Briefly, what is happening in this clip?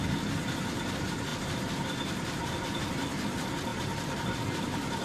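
Coffee cherry processing machinery running steadily: a constant low mechanical rumble with a few thin steady higher tones over it, and a fine rattle of wet coffee beans and pulp pouring off the chute onto the mesh screen.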